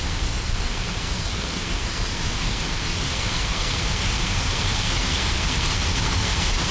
recorded on a field road, in front of a few big willows, on a windy day. (roland r-07)